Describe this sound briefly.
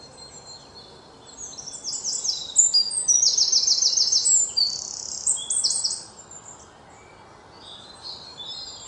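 Small songbirds singing and chirping in the background.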